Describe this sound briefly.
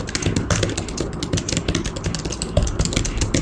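Fast typing on a Huawei Magnetic Keyboard: a rapid, uneven run of key clicks, with a few louder keystrokes among them.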